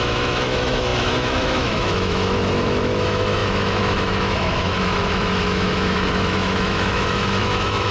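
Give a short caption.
Single-cylinder four-stroke dirt bike engine running under way, close to the camera. Its pitch rises and falls several times as the throttle opens and closes, over a steady rush of noise.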